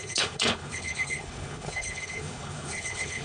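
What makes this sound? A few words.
timer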